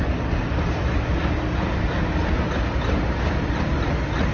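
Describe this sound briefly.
Diesel semi truck engine run hard while pulling a weight-transfer sled, building in loudness.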